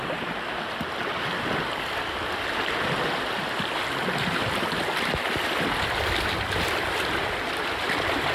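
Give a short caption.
Fast river water rushing and churning around a kayak running a small rapid, a steady hiss.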